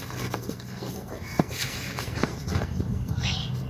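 Light footsteps and rustling on dry straw-covered ground, with scattered small clicks and knocks, one sharper click about one and a half seconds in.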